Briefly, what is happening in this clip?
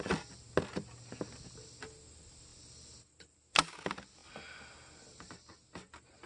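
Manual staple gun driving staples through stainless steel screen into a wooden beehive inner cover.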